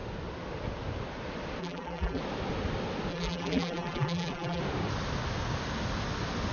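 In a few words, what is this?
waterfall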